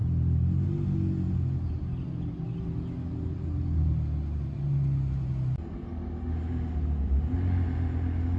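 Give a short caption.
McLaren supercar's twin-turbo V8 running at idle and low speed, a deep steady rumble with a few light blips of the throttle.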